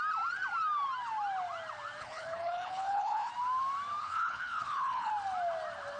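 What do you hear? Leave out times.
Emergency vehicle sirens, a fire engine's among them, sounding together.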